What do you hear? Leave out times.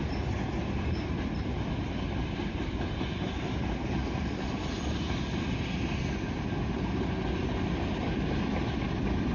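Freight train of boxcars and tank cars rolling past without stopping.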